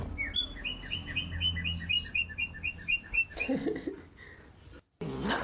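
A bird chirping: a fast, even series of short high chirps, about five a second, lasting about three seconds.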